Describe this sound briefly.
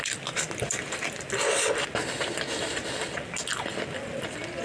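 Close-up eating of chicken curry and rice by hand.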